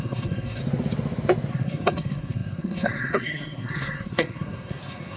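An engine runs steadily with a low, rapid pulsing. Several sharp clinks and knocks are scattered over it.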